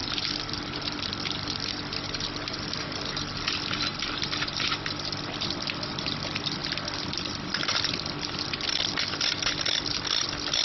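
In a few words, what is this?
spanner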